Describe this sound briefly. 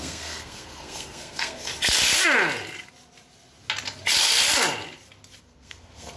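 Impact wrench zipping out the 10 mm bolts of an automatic transmission's oil pan in four bursts.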